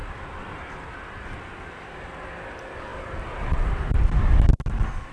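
Twin BR710 turbofans of a Bombardier Global 6000 business jet arriving at the runway, the engine noise growing sharply louder about four seconds in.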